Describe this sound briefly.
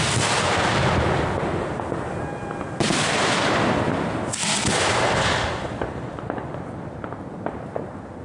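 Aerial fireworks shells firing from mortar racks.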